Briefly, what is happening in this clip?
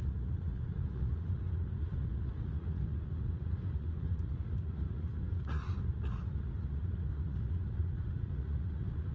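Airbus A380 cabin noise during the takeoff roll: a steady, heavy low rumble from the engines at takeoff power and the wheels on the runway.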